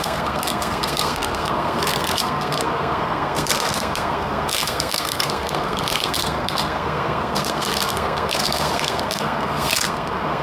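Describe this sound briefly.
Small plastic bags of round diamond-painting drills crinkling and rattling as they are handled and laid down on a tabletop. The clicks come irregularly throughout, over a steady background hiss.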